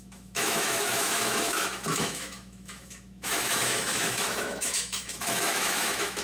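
Ice being dispensed into a cup, most likely from a refrigerator door ice dispenser, in two long runs of ice and motor noise. The first run starts under half a second in and the second about halfway through.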